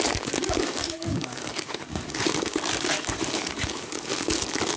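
Christmas wrapping paper crinkling and rustling as a present is unwrapped by hand, with a busy run of small crackles.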